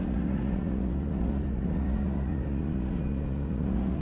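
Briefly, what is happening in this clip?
ATV engine running under way, its pitch rising and falling with the throttle.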